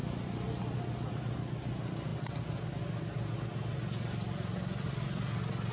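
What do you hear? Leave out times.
Steady outdoor background: a high, even insect drone over a low, steady hum.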